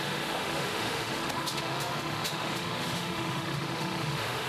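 Steady din of a busy street food stall: a constant traffic-like hum with indistinct voices. A few short sharp clicks come in around the middle.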